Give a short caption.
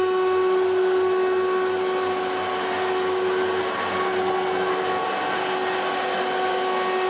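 Guilliet LKL thickness planer running with no board in it: a steady whine made of several constant tones.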